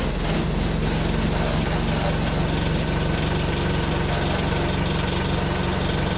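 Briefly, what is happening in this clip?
Diesel engine of a single-deck bus, heard from inside the passenger cabin. It runs steadily.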